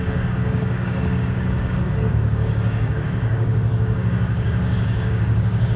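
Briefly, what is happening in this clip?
Ferry engine droning steadily, a deep hum with a faint hiss above it.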